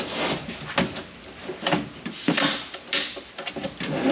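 Sharp metallic clicks and clunks, with rattling between them, from an aluminium-boxed fridge slide and tilt mount being worked by hand.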